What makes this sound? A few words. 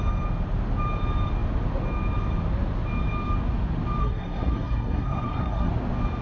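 backup alarm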